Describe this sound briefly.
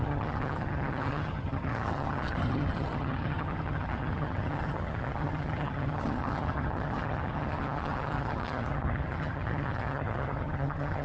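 Riding noise from an electric mountain bike on a dirt forest singletrack, picked up by a helmet-mounted action camera. A steady low wind rumble on the microphone sits under the crunch and hiss of tyres on soil and leaves, with scattered small clicks and rattles from the bike.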